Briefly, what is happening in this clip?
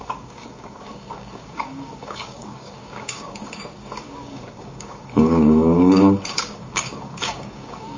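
A person eating quietly: soft chewing with scattered small clicks and taps of wooden chopsticks against a ceramic bowl.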